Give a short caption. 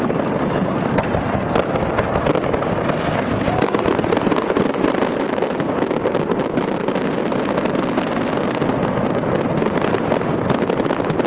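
Aerial fireworks display with shells bursting in a dense, unbroken barrage, many reports overlapping into a continuous crackle.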